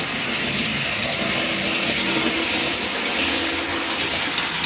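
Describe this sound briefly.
N-scale model train running along the track: the locomotive's small electric motor hums steadily, with fine, rapid clicking from the wheels on the rails.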